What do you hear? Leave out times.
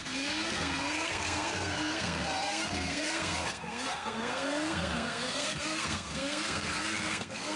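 Turbocharged BMW M50 straight-six in an E36 doing a burnout: the engine revs rise and fall over and over as the rear tyres spin and squeal in a constant screech.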